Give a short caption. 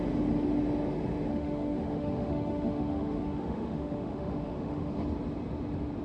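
A WAP-7 electric locomotive and its passenger coaches run through a station.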